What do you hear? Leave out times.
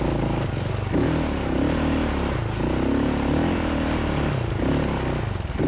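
Engine of a handlebar-steered off-road vehicle running under way.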